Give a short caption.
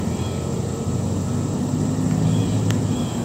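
Outdoor ambience.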